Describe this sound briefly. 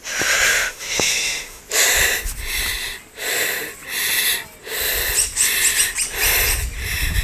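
A person panting hard while climbing steep steps.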